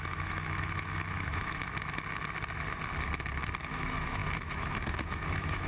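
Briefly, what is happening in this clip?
Go-kart engine running at speed on track, heard onboard.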